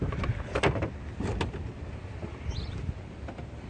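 An old Jeep Cherokee XJ fibreboard headliner board scraping and knocking against the roof and trim as it is slid out of the cabin by hand. There are several sharp knocks in the first two seconds, then quieter rubbing.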